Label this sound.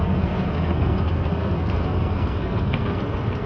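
outboard motor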